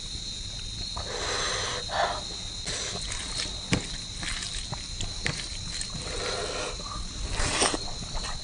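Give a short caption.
Close-up eating sounds: chewing and lip-smacking, with scattered wet clicks and squelches as fingers mix and scoop rice and curry. A steady high-pitched whine runs underneath.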